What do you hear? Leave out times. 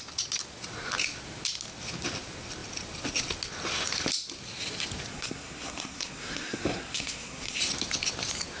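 Small plastic clicks, snaps and scrapes as the covers are worked off GM PCM wiring-harness connectors by hand.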